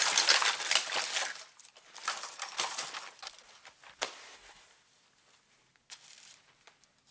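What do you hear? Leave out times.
A bag's contents being dumped and shaken out.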